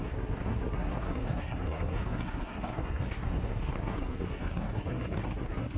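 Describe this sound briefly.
Steady, loud wind rushing over the microphone of a moving motorcycle, with road and vehicle noise under it.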